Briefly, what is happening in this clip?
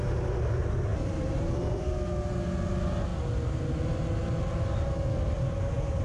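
An FPV racing quadcopter's four brushless motors (2306 size, 2400 kV, 5-inch three-blade props on a 4S battery) whine at several pitches.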